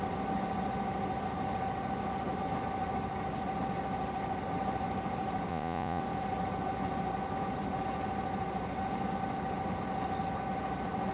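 Steady hum of a car idling, heard from inside the cabin, with a steady mid-pitched tone held unchanged over it.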